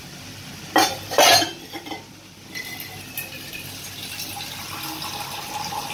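Two sharp clinks of a utensil or glass against a kadai, about a second in. Then a steady hiss as water is poured into the hot tomato-onion masala.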